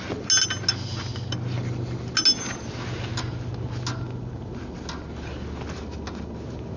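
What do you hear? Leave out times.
A wrench and bolts clinking against metal as a tractor starter is bolted back into place. Scattered sharp clicks come over a low steady hum.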